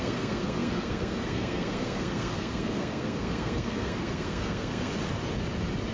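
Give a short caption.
An empty coal train's hopper cars rolling past at a steady speed: a continuous rumble of steel wheels on rail, with wheels clicking over the rail joints.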